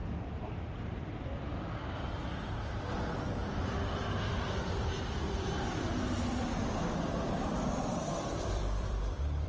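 Twin-engine Boeing 737 jet airliner on final approach passing low overhead: the engine noise builds to a loud steady roar with a whine, and the whine's pitch drops as the plane goes by. A heavy low rumble comes in near the end.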